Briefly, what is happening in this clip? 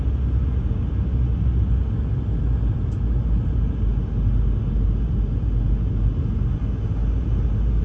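Jet airliner in flight, its engine and airflow noise making a steady low rumble.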